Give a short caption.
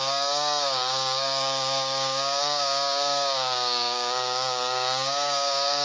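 Stihl 070 two-stroke chainsaw cutting through a mango trunk under load, its engine pitch wavering as the chain bites.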